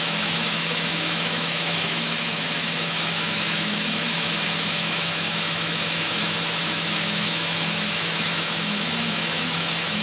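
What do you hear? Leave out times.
CNC machining-center spindle at 20,000 RPM driving a miniature ball-nose end mill through 50 HRC hardened medium-carbon steel: a steady machining whir and hiss with a thin high whine.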